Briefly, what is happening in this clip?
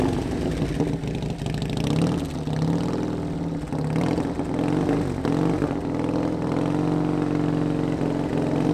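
2004 Harley-Davidson Softail Deluxe's V-twin running through chrome Freedom Sharktail mufflers on True Dual headers, revving as the bike rides.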